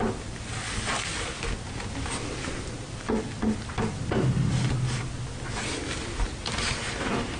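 Black-gloved fingertips tapping and rubbing on the moulded plastic back panel of a light-up logo sign, near its battery cover. There are two sharp taps at the start and four more in quick succession around the middle, with soft scratching between them.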